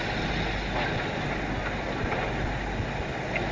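Steady hiss and low rumble from around a steam locomotive standing in steam, heard from an old reel-to-reel tape recording with a low hum underneath and a few faint clicks.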